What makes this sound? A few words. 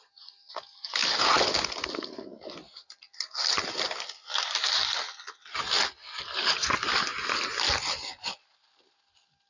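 rustling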